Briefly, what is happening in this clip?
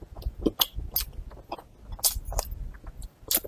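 Close-miked eating of noodles: steady chewing with many small wet clicks and smacks, broken by a few louder slurps.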